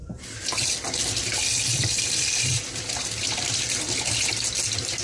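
Kitchen tap running into the sink as hands are washed under the stream.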